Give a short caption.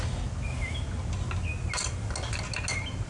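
Light metallic clicks and taps of an adjustable wrench working on a newly fitted motorcycle oil pressure switch as it is tightened into the engine case.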